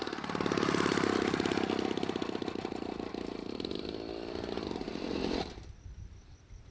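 A motor vehicle engine running with a fast, even firing beat, louder about half a second in, then easing off. It cuts off suddenly near the end.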